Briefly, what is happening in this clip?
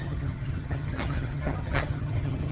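Steady low rumble of a train carriage, heard from inside it, with scattered clicks and knocks.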